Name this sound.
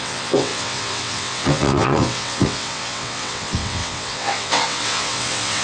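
frying food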